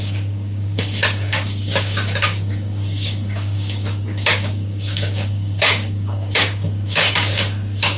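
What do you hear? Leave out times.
Hands rubbing butter into flour in a plastic mixing bowl, with irregular light clicks and taps of fingers and rings against the bowl over a steady low hum.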